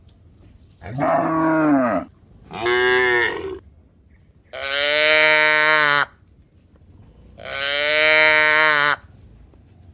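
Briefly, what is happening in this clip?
A herd of cattle mooing repeatedly, about a dozen separate calls, each rising and falling in pitch.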